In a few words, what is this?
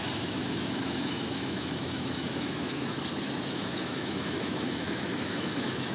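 freight train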